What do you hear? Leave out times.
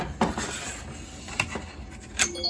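Plastic CD jewel case being handled and set down on a countertop: irregular clicks, taps and scrapes.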